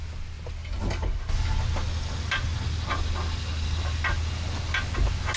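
Scattered metallic clicks and knocks from a new CV axle being worked into place by hand against the hub and suspension parts, about one every second, with a cluster near the end, over a steady low hum.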